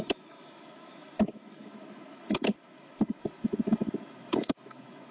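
Computer keyboard being typed on: single key clicks and short irregular runs of clicks, over a faint steady hiss.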